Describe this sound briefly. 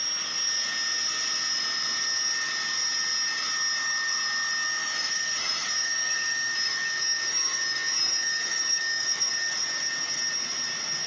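Food-processing line machinery running: loud, steady machine noise with a constant high-pitched whine on top, unchanging throughout.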